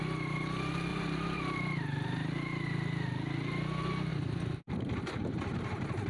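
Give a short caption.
Small motorcycle engine running steadily under way on a rough dirt trail, with a high whine over it for stretches and clattering from the bike over the bumps.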